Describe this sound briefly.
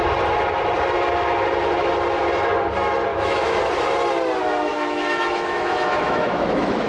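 Passenger locomotive's air horn sounding a long multi-note chord as the train passes at speed, over the rumble of the train.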